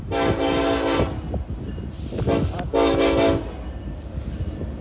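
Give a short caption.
A BNSF diesel freight locomotive's multi-note horn sounds a series of blasts as the train approaches and passes. The first and last blasts are longest, with shorter ones between. Under the horn.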